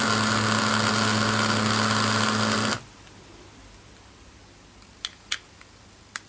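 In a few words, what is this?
pager receiver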